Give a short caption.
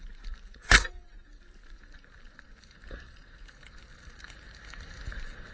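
Skis hissing through deep powder snow in turns, swelling and fading, with wind rumbling on the camera microphone. Scattered sharp knocks.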